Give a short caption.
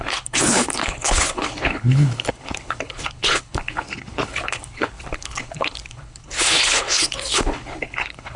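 Close-miked eating of sauce-coated Korean seasoned fried chicken: crunchy bites through the fried coating and chewing, in irregular bursts with louder runs of crunching.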